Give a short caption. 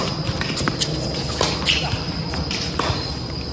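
Tennis balls struck by rackets and bouncing on a hard court during doubles play.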